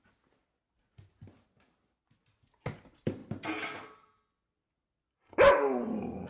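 A German shepherd–husky mix dog vocalizing: a short rough sound with a few sharp noises about two and a half seconds in, then one loud bark about five and a half seconds in that falls in pitch as it trails off.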